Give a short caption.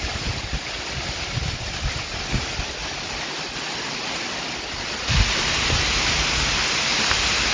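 Steady rushing hiss of a waterfall, water spilling down a tall rock cliff.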